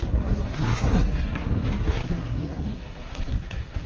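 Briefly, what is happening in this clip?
Wind rushing over the microphone of a camera riding along on a mountain bike descending a downhill trail, with frequent short clicks and knocks from the bike over rough ground.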